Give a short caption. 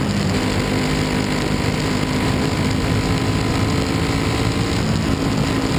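Dirt-track race car engine running hard at speed, heard from inside the cockpit, its pitch wavering up and down through the laps over a steady rushing noise.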